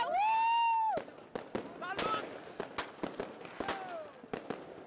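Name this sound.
fireworks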